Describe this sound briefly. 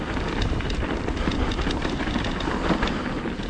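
Mountain bike ridden down a rough trail: tyres rolling over dirt and rock under a constant rattle, with many quick clicks and knocks from the bike, and wind noise on the microphone.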